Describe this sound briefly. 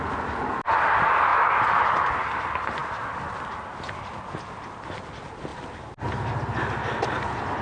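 A car going by: tyre and engine noise that swells to a peak and eases off.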